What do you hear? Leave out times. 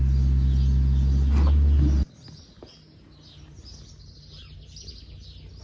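Small birds chirping over and over.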